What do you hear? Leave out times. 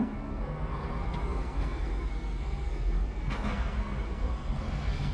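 5-ton electric forklift truck running under load, a steady low drone of its drive and hydraulics with rattles from the cab and mast. A few sharp knocks come through.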